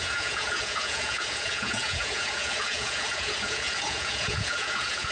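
A steady, even hiss from a lit gas stove and the pans heating on it.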